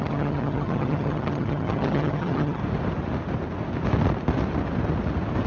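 Small homemade tractor's engine running hard under load as it pulls against a vehicle chained behind it: a rough, steady engine noise with a brief louder surge about three and a half seconds in.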